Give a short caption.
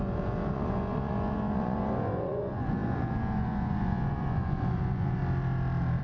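Ducati 959 Panigale's 955 cc L-twin engine under way, its revs rising and falling as the bike accelerates and slows.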